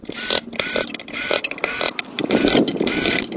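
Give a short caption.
Cordless drill-driver backing screws out of an aluminium inverter casing in short trigger pulses.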